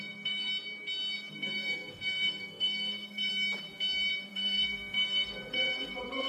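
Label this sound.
reversing alarm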